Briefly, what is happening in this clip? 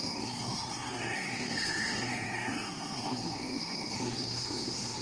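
Rikon 8-inch wet sharpener running with a steady motor hum while a dull kitchen knife held in a jig is ground against the wet grinding wheel, a continuous scraping rasp.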